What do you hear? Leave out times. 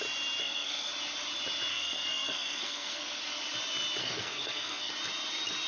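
Electric hand mixer running steadily with a high whine, its twin beaters whipping a thick cream cheese and mango filling in a glass bowl.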